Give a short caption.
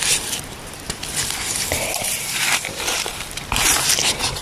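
Gloved hands rustling and crinkling through moss, twigs and forest-floor litter while picking chanterelle mushrooms and trimming their stems with a knife.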